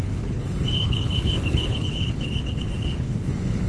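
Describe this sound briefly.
Motorcycle and car engines idling in a stalled traffic jam: a steady low rumble.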